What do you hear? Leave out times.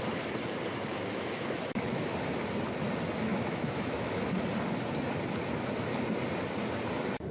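Mountain river rushing over rocks and rapids, a steady loud roar of water.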